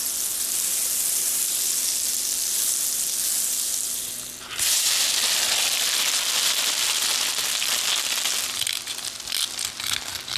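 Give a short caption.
Potato gnocchi sizzling as they pan-fry in oil.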